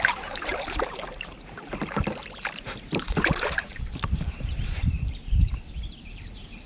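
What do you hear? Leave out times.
Paddle strokes of an inflatable packraft: the blades splash and drip in the river in irregular bursts.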